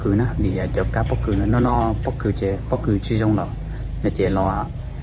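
A man talking in Hmong, his voice rising and falling in short phrases, over a steady low background hum.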